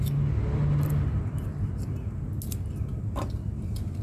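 Fingers picking apart a cracked walnut shell, with a few small, sharp cracks and clicks of shell pieces breaking and a light rustle. A steady low hum runs underneath.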